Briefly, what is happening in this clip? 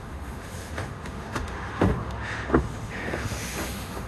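Hard-shell rooftop tent being opened: a couple of short knocks and some soft rustling over steady outdoor background noise.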